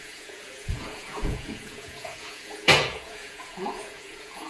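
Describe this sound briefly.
Water running faintly in a small bathroom.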